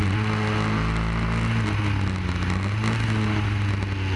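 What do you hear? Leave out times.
Motorcycle engine heard from an onboard camera at track speed, its pitch climbing under acceleration and falling off for corners, with several sudden pitch jumps at gear changes, over steady wind noise.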